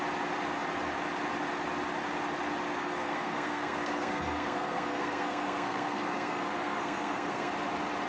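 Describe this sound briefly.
Bullard Cutmaster 54-inch vertical turret lathe running: a steady mechanical hum with a few held tones in it. A few faint clicks sound over it.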